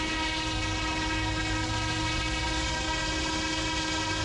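YXZNRC F09-S scale RC helicopter flying, its brushless direct-drive main rotor motor and rotor blades making a steady whine of several tones that holds its pitch throughout.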